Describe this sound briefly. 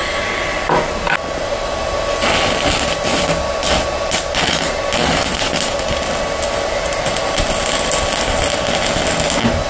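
Stick welding arc crackling as a steel tie rod end is welded onto a rod.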